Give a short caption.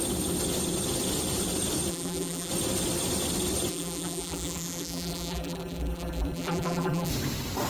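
XY-TQ-B toilet paper rewinding machine running steadily with a high whine.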